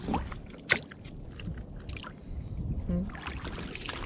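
Shallow water sloshing and splashing as someone wades through it, with one sharp click about a second in.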